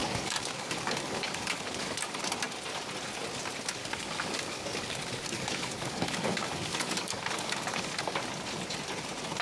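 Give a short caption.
Hail and heavy rain falling on a parked car and the ground. A steady rain hiss carries a dense scatter of sharp ticks from hailstones striking the car's roof.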